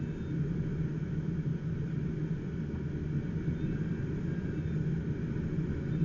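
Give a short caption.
Steady rush of airflow around the cockpit of an HK-36 motor glider gliding with its engine stopped.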